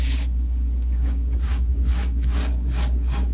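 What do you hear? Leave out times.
Paintbrush stroking paint along the edge of a cabinet door.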